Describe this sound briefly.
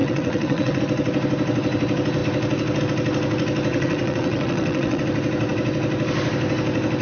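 Portable drum concrete mixer's engine running steadily while mixing concrete, with a few short sharp knocks now and then.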